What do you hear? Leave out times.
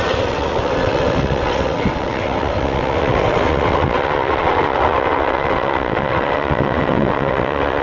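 Boeing 767-300 jet engines on landing.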